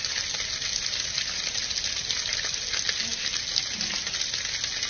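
A steady stream of water pouring from an outdoor tap and splashing onto the ground.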